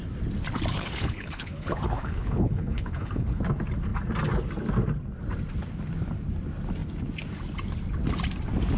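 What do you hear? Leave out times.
Wind buffeting the microphone in a steady low rumble, with scattered short rustles and splashes as a plastic weigh-in bag is handled and fish are taken out of a boat's livewell.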